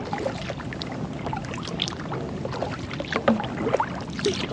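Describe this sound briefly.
Kayak paddle strokes in lake water.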